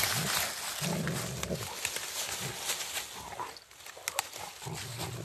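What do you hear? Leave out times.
Two Rottweilers growling in play in low, rough bursts.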